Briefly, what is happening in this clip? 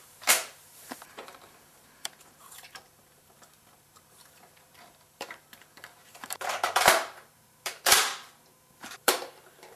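Toy Nerf dart blasters being cocked and fired: a run of sharp plastic clacks and pops, with two longer noisy bursts.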